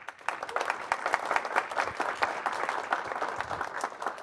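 An audience applauding: many hands clapping, swelling within the first second, holding steady and thinning out near the end.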